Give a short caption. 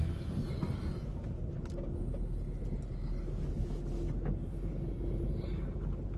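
Car driving slowly over a dirt track, heard from inside the cabin: a steady low engine hum and tyre noise with a few faint clicks.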